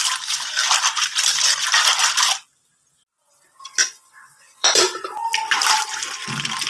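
Golden apple snails being washed by hand in water in steel basins: shells rattling and scraping against the metal with water sloshing. It breaks off about two and a half seconds in and starts again near the five-second mark.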